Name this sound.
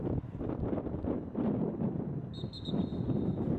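whistle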